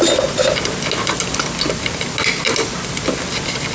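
Scattered small clicks and ticks of wire connectors being handled and pushed onto the terminals of a treadmill control board.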